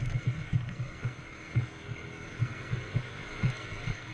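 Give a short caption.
Dirt bike engine running steadily while riding a bumpy trail.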